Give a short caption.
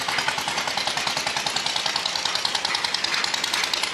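A diesel engine running steadily with a rapid, even knocking beat.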